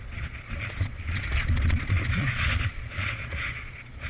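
Footsteps trudging through deep snow: a few uneven crunching steps with low thumps, loudest about one and a half seconds in.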